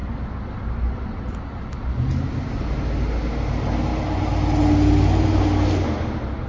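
A motor vehicle drives past, its engine hum swelling from about two and a half seconds in to a peak past the middle, then fading away, over a steady low background rumble.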